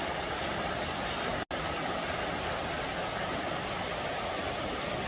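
Steady rushing of a shallow rocky mountain stream, broken by a momentary dropout in the sound about two seconds in.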